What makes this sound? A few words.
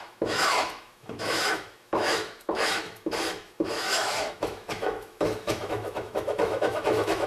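chisel scraping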